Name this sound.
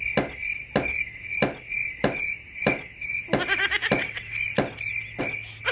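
knife chopping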